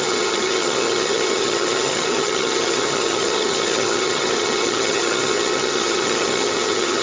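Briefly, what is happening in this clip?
Central Machinery 9x20 benchtop metal lathe, CNC-converted and belt-driven, turning at about 700 rpm while a carbide tool takes a turning cut on a steel workpiece. It gives a steady, even whine with a high hiss above it that holds without change.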